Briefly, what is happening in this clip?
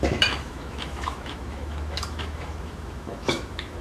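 Chopsticks and spoons clicking and clinking against bowls and plates in scattered, irregular taps as two people eat.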